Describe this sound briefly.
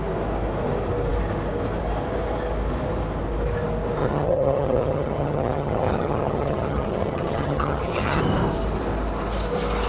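Heavy demolition excavators' diesel engines running steadily at a concrete demolition site.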